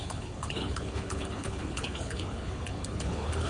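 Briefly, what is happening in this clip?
Steady low rumble of a gas burner under an iron wok.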